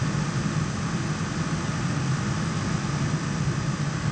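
A car's heater/AC blower fan running steadily on battery power with the key on and the engine off, drawing the battery down.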